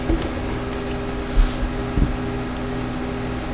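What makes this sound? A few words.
room tone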